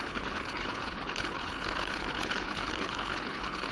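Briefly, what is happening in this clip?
Steady wind rushing over the camera microphone on a moving bicycle, mixed with tyre and road rumble on asphalt.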